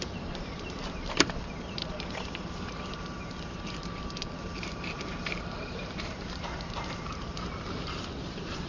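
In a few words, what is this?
engine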